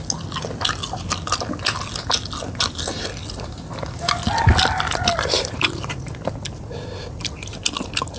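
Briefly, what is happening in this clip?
Close-miked eating sounds of chicken-leg curry and rice eaten by hand: chewing with many sharp, wet mouth clicks and smacks.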